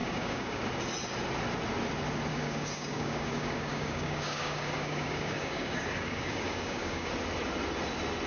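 Steady metalworking machinery noise on a workshop floor, with a low hum that comes in about two seconds in and stops a few seconds later.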